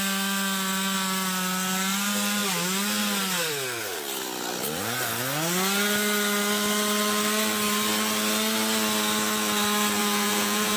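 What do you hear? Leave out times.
Stihl two-stroke chainsaw cutting into the base of a tree trunk at full throttle.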